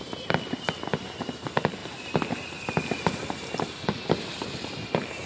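Fireworks going off all around: irregular sharp bangs and cracks several times a second, over a faint high whistle that slides slightly downward in pitch.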